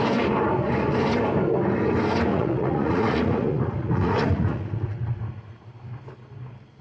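Drain-cleaning machine running as its line works inside a blocked drain pipe, with a rasping scrape about once a second. It stops about five seconds in.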